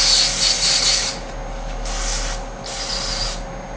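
Aerosol can of spray lube hissing in three bursts (a long one at the start, then two shorter ones about two and three seconds in), sprayed onto edge finder parts to flush out grit.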